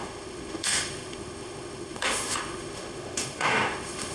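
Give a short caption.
Metal knife clicking and knocking against a plate while cutting a stuffed bread sandwich in two: a handful of short, sharp clicks.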